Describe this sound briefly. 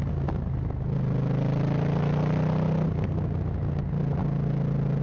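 Motorcycle engine running under way at steady revs, heard loud and close.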